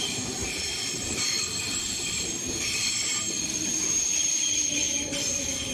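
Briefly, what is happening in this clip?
A Berlin S-Bahn electric train runs past close by on a curve, its wheels squealing on the rails in several steady high tones over the rumble of the cars.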